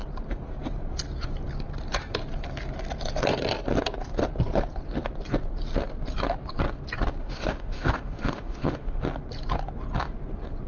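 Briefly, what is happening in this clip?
Shaved ice being bitten and chewed: a continuous run of crisp crunches and crackles.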